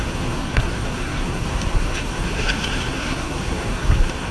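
Steady low rumble of flowing river water around a wading angler, with a single sharp click about a second in.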